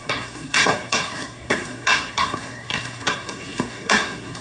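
Wooden spoon stirring and scraping browned stew meat and tomato paste in an Instant Pot's stainless steel inner pot. The spoon knocks against the pot's side irregularly, about every half second.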